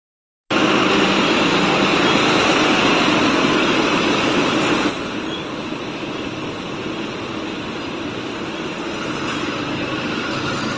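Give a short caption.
John Deere tractor's diesel engine running as its front loader scoops and lifts cotton, the note rising and falling with the throttle.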